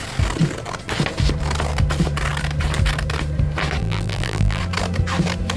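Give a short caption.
Scissors snipping through a paper template, with the sheet rustling and crinkling as it is turned in the hands. There are many short snips.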